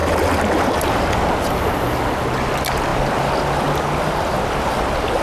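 Shallow, fast-flowing river rushing steadily over stones and weed beds, with one short sharp click about halfway through.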